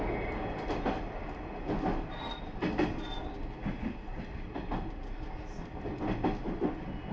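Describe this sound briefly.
Nishitetsu 9000 series electric train running at speed, heard from inside the cab: a steady rumble of wheels on rail, with irregular sharp clacks as the wheels cross rail joints.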